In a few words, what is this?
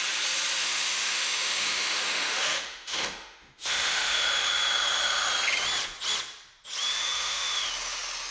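hole saw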